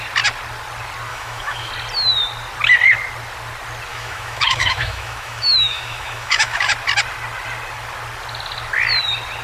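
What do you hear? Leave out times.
Wild songbirds calling.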